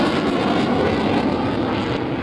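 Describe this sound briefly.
F-16 Fighting Falcon jet flying a display pass, its single jet engine running loud and continuous.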